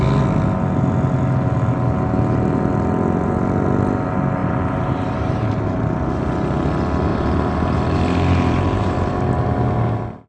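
Small dirt bike engines running as the bikes ride across the dirt, a steady engine drone with some rising pitch. The sound cuts off suddenly near the end.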